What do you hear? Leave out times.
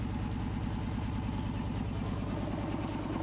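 1989 Chevrolet 1500 pickup's 350 V8 running at a steady idle.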